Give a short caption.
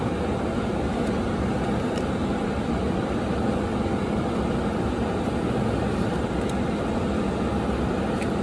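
Steady rushing hum of a running car heard inside its cabin, the climate fan and engine running without change. A few faint ticks come from the trading cards being handled.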